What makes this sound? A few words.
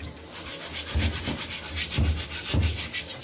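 scrubbing brush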